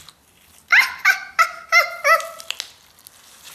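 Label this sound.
dog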